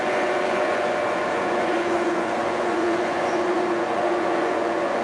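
Inside the cabin of an IVECO 580 bus under way: its diesel engine and ZF gearbox run steadily, with road noise and a steady whine that holds an even pitch.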